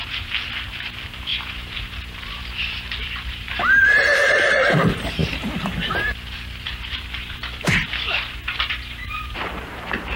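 A horse whinnies loudly for about a second, starting about four seconds in. Low scuffling runs underneath, and a single sharp thud of a blow lands near the end.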